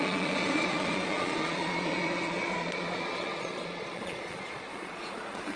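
Comeng electric suburban train pulling away, its motor whine and running noise fading steadily as it moves off.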